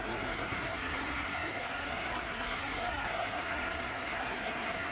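Car wash dryer blowers running: a loud, steady rush of air with a constant whine.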